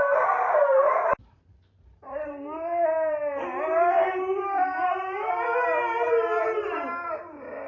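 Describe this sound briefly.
Siberian huskies howling and 'talking'.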